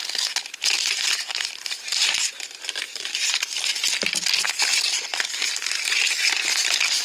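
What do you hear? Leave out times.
Paper collector's checklist and toy packaging crinkling as they are unfolded and handled, in several long stretches with short pauses.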